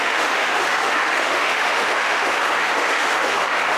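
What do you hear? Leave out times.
A crowd of guests applauding, steady dense clapping.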